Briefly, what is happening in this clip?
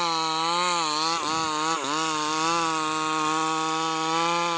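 Maestro 6500L two-stroke chainsaw at high throttle cutting through a thick, hard acacia log.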